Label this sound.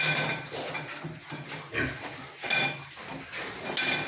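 metal pen fittings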